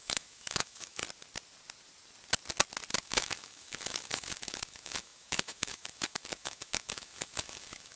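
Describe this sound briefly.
Scattered light clicks and rustles of tools being handled.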